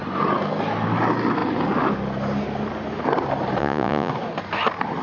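Skateboard wheels rumbling as they roll and carve around a concrete bowl, with a sharp click about four and a half seconds in.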